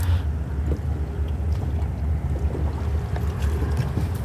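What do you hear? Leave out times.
Steady low wind rumble on the microphone out on open water, with a few faint clicks from gear being handled on the kayak.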